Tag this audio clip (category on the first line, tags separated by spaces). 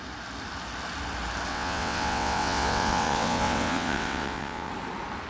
Soundscapes > Urban
Car Drive-by field-recording